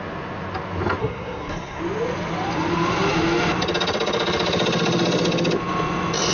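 A wood lathe starting up, its motor whine rising as it comes up to speed, after a sharp knock; then a turning tool cutting the spinning elm burl and epoxy resin blank with a loud, fast, even chatter that stops briefly near the end and starts again.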